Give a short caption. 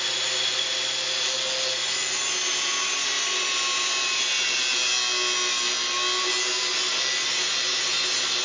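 Angle grinder with a cut-off disc cutting through a rusted steel lawnmower blade beside its hub: a loud, steady grinding with a whining tone.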